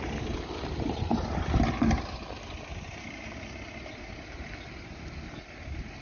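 Footsteps on a tarmac road with a low rumble, a few heavier thumps about one and a half seconds in, then the steps stop and only a faint steady outdoor background remains.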